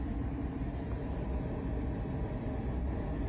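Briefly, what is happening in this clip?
Jeep Grand Cherokee's air suspension lowering the parked vehicle: a steady low rumble in the cabin.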